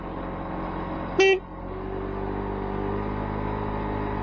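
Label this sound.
moped horn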